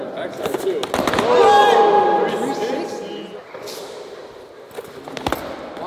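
A few sharp knocks of a board hitting the concrete floor about a second in, followed by a loud drawn-out shout that falls in pitch; another single knock comes near the end.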